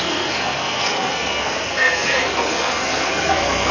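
Busy background noise with faint, indistinct voices, and a low rumble coming in near the end.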